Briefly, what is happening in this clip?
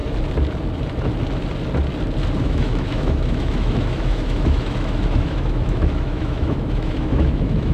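Rain falling on and around a vehicle, over a constant low rumble.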